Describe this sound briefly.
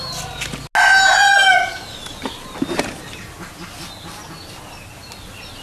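Backyard chickens.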